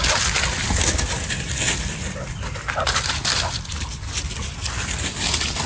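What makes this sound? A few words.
footsteps in leaves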